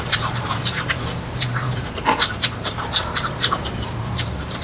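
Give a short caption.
Close-miked chewing of carrot slices and broccoli florets: a dense, irregular run of short, crisp crunches and mouth clicks.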